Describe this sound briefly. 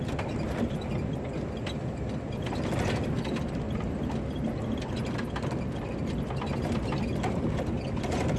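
Suzuki Katana's small four-cylinder engine running steadily while driving, heard from inside the cabin, with continual rattling and knocking from the body and fittings over the rough lane.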